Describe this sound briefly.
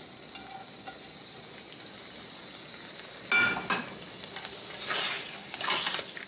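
Beef in dark soy sauce sizzling steadily in a pan.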